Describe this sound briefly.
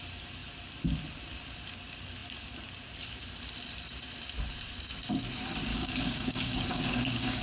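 Battered tsuwabuki (giant leopard plant) shoots deep-frying in a pot of hot oil.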